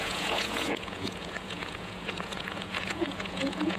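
Egg and green capsicum frying in oil in a wok. A sizzle, strongest in the first second, is broken by sharp clicks and scrapes of the spatula against the pan, with a steady low hum underneath.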